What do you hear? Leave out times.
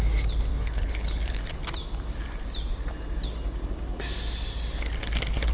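Tropical swamp ambience: a steady high insect drone.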